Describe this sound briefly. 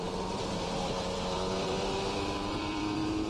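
Kawasaki Ninja RR's single-cylinder two-stroke engine through an R9 Neo Mugello carbon racing exhaust, heard from the rider's seat under way with wind rush. The revs hold and climb slightly.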